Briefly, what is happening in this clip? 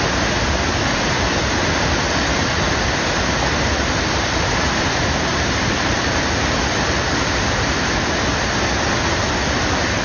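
A loud, steady rushing noise spread evenly from deep to high pitches, with no breaks or separate events.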